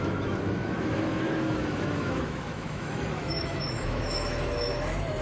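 Heavy truck engine running with a steady low rumble.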